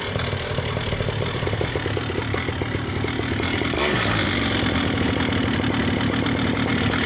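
Paramotor engine idling, a steady run of even pulses under a low hum, with one sharp knock about four seconds in.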